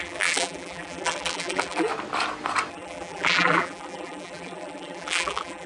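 A small black plastic screw-top jar and its lid being handled on a wooden table: scattered light clicks and knocks, with one loud short scrape a little past halfway and a last knock near the end.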